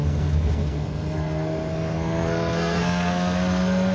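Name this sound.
car engine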